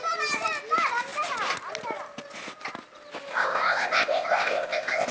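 Hens and a rooster clucking and chattering, several birds calling over one another. The calls come in two busy spells with a short lull in between.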